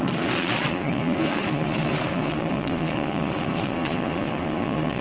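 Steady machine hum, like a fan or motor running, with a brief rustle about half a second in.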